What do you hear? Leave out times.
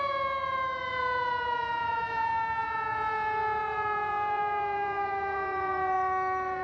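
Several fire engines' sirens wailing together, overlapping. Each one rises quickly in pitch.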